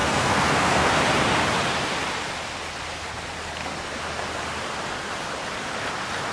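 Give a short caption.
Ocean waves breaking and washing on a shore.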